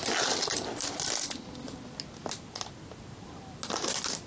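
Packaging being handled as a small accessory pouch is opened and its contents taken out: crinkling rustles and light clicks through the first second and a half and again near the end, with a quieter stretch between.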